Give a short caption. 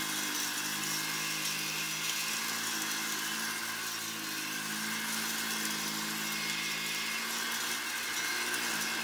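1958 Hoover Junior 1334 upright vacuum cleaner running steadily while pushed back and forth over carpet, a steady motor-and-fan hum whose pitch shifts slightly several times.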